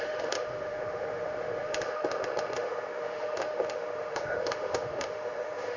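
Repeated clicks of the mode button on an everActive CBC-10 car battery charger, pressed about a dozen times at uneven intervals to step through its charge modes to winter mode. The clicks are faint and sit over a steady electrical hum.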